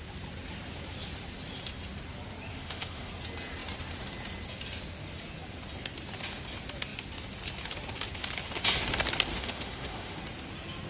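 Pigeons' wings flapping as they take off and fly, with scattered wing claps and one loud flurry of wingbeats about eight and a half seconds in, over a steady low outdoor rumble.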